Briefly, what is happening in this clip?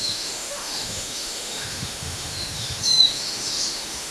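Small birds chirping.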